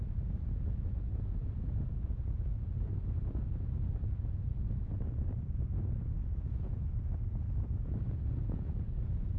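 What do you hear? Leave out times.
Steady low rumble of a car on the move: road and wind noise buffeting the microphone.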